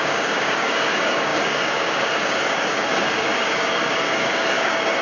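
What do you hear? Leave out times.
Film slitting-rewinding machine running steadily: a dense mechanical rush and hum with a thin whine.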